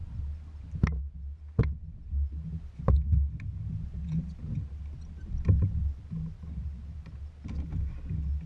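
Jet ski sitting on choppy sea: a constant, uneven low rumble with about five sharp knocks against the hull.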